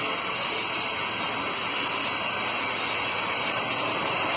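Steady, even hiss of outdoor background noise, strongest in the high range, with no distinct events.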